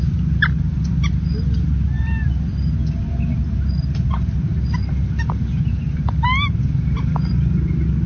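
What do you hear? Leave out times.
A baby macaque's high, squeaky calls.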